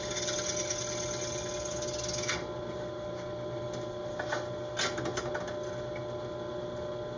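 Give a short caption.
Benchtop drill press motor running with a steady hum while a small twist bit drills into a fiberglass tube. The bit cuts in two stretches.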